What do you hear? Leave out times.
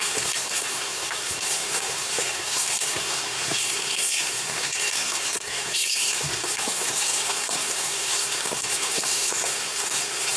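Rubber grout float scraping and tapping against marble tile while grout is worked into the joints.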